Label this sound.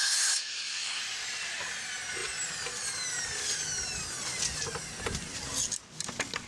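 power saw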